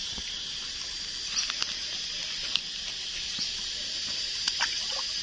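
Steady high-pitched insect chorus, with a few scattered sharp clicks and rustles from a collapsible net shrimp trap being handled in dry grass at the water's edge.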